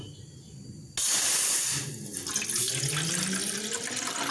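Water poured from a jug into an empty metal cooking pot. It starts suddenly about a second in and runs steadily, its pitch rising as the pot fills.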